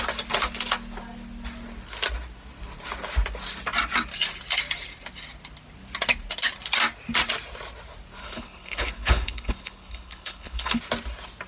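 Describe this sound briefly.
Clear sticky tape pulled off a desk dispenser and torn off in pieces, with paper rustling and handling as the tape is pressed onto a paper book jacket's spine. Scattered clicks and snaps.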